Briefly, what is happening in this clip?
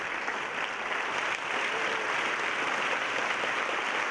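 Large audience applauding steadily.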